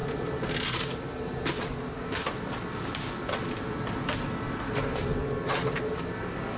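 Irregular sharp clicks and knocks of LED light panels being taken apart by hand for their aluminum, over a steady hum.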